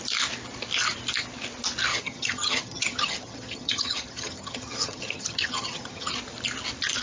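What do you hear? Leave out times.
Two people chewing mouthfuls of Caesar salad, romaine lettuce and croutons: quiet, irregular crisp crunches, with a faint steady low hum underneath.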